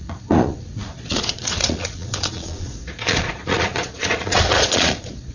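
Clear plastic parts bag crinkling and rustling as it is handled and lifted out of styrofoam packaging, with a sharp knock about half a second in.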